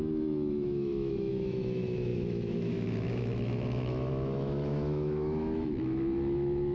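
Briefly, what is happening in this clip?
Single-cylinder four-stroke pit bike engine heard on board while racing, its pitch climbing as the rider accelerates and dropping sharply each time he shuts the throttle or shifts for the next corner, several times over.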